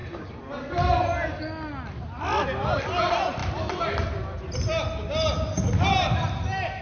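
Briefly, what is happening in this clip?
Basketball play on a hardwood gym floor.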